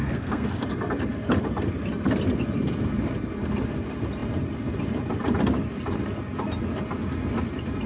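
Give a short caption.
Car engine and road noise running steadily, with a few sharp knocks and clicks over it.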